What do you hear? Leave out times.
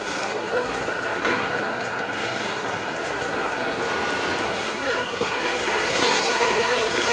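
Freight train's flatcars and covered hoppers rolling across a steel truss bridge: a steady, loud rumble of wheels on rail with some clicking.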